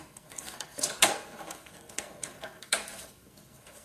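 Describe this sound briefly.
Plastic casing and parts of an HP F2410 all-in-one printer clicking, clattering and knocking irregularly as it is taken apart by hand.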